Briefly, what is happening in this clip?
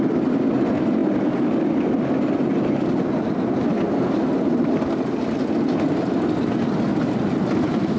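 Passenger carriages of a 10.25-inch gauge miniature railway on the move, heard from on board: a steady rumble of small wheels running on the rails.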